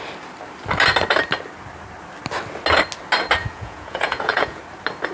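Plate-loaded iron dumbbell handled on a table, its metal plates and collars clinking and knocking in a run of irregular sharp clinks.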